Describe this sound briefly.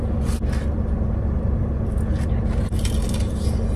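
Mukbang eating sounds: chewing fried food.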